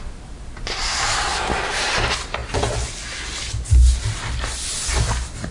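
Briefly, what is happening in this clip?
Pages of a large hardcover book being handled and turned: light ticks and paper rustling.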